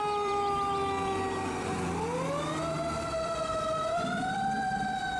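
Fire truck siren wailing: its pitch slides slowly down, then rises again about one and a half seconds in and holds high.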